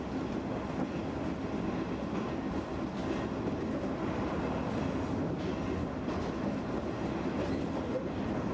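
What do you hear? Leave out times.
Onboard running sound of a KiHa 47 diesel railcar under way: a steady rumble of engine and wheels on rail, with occasional rail-joint clicks.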